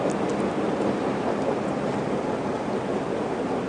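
Steady, even hiss of room noise and recording background, with no distinct sound event.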